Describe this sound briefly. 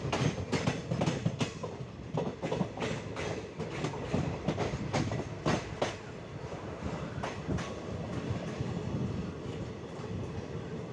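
Moving passenger train's coach wheels clattering along the track over a steady rumble, heard from an open coach window.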